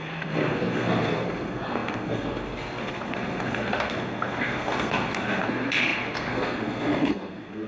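Indistinct voices in a large hall, with a few sharp clicks and taps in the second half.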